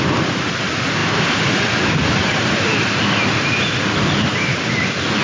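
Wind on the microphone: a steady rushing noise with a fluttering low rumble, and a few faint high chirps in the middle.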